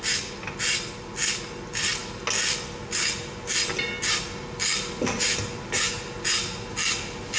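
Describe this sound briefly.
Carrot being turned by hand against the blade of a stainless steel handheld spiral slicer.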